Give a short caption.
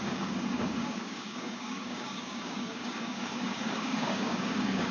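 Steam railway train passing slowly.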